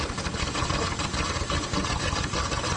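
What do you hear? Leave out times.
Vacuum pump running steadily, pulling a vacuum on the engine's crankcase so that the oil stays in while the drain plug is out.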